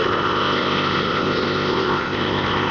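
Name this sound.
tractor engine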